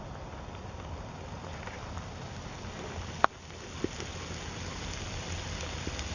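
Frying pan of penne in tomato sauce with sausage sizzling on a grill over charcoal: a steady hiss with faint ticks, a little louder after a single sharp click about three and a half seconds in.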